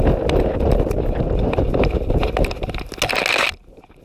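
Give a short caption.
Bumping and rustling noise of a GoPro on a running dog's harness: continuous jostling knocks and brushing through grass and undergrowth.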